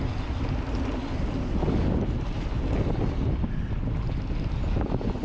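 Mountain bike descending a downhill dirt trail at speed: a loud, steady rush of wind on the microphone over the rumble of the tyres, with small knocks and rattles from the bike over rough ground.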